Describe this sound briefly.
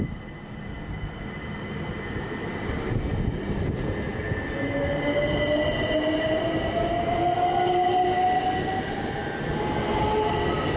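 Electrostar electric multiple unit on the move.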